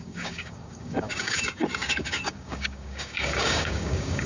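Coconut husk fibres being torn and scraped off a coconut by hand: a run of sharp clicks and crackles in the middle, then a short rasping scrape near the end.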